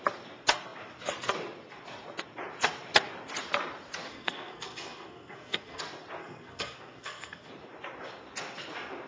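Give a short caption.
Quick, irregular clacks and knocks of plastic chess pieces being moved and set down on a roll-up vinyl board.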